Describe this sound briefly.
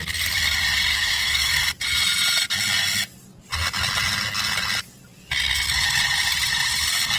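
A high-speed rotary tool with a long-shank bit grinding into the crankcase of a Homelite XL922 Super chainsaw, making a steady, loud, high-pitched grinding whine. It is trenching the transfer passages to give a smooth path out of the bottom end.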